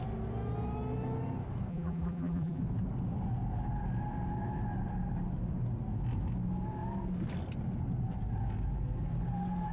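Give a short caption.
Ford Shelby GT500's supercharged V8 heard from inside the cabin on track.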